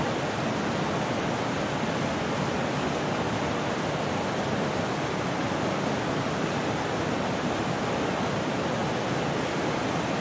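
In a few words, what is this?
flowing water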